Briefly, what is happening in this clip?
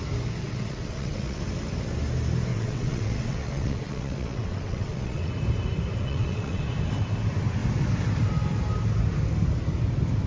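Street traffic.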